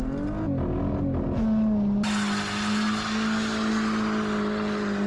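Car engine revving up and down, then held at steady high revs for about three seconds while a loud rushing hiss joins in. The sound drops away just before the end.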